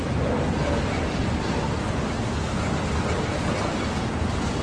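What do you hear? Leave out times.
Mixed freight train of autoracks, flatcars and a tank car rolling past, its steel wheels running on the rails in a steady, loud noise. A few short, faint, high squeaks come through now and then.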